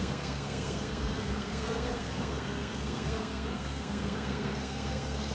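Bees buzzing steadily around a bee hotel, with a low rumble underneath.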